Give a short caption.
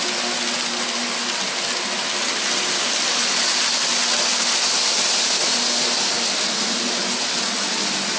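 Postwar Lionel 2333 New York Central F3 O-gauge locomotive running with a long freight train.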